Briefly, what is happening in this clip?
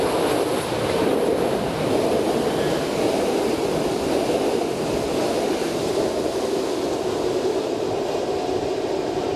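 Double-deck electric multiple unit passing close underneath, a steady rolling noise of wheels on rail.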